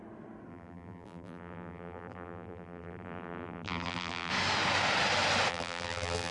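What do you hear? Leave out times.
A faint distant aircraft hum.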